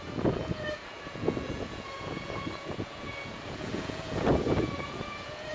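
A traditional Bermuda kite's hummer buzzing in the wind: a steady hum of several held tones, loud. Gusts of wind buffet the microphone now and then, strongest about half a second in and again around four and a half seconds and near the end.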